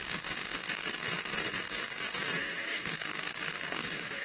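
MIG welder arc crackling steadily as it welds a thin sheet-steel repair panel, with a brief break in the arc near the end.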